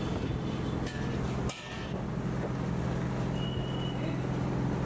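A wooden rolling pin knocking and rolling on a floured steel counter as paratha dough is rolled out, with a couple of short knocks about one and two seconds in, over a steady low mechanical hum.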